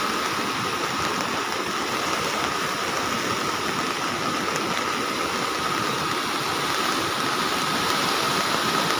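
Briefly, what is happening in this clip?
Muddy flash-flood river rushing past in a heavy, steady wash of water noise.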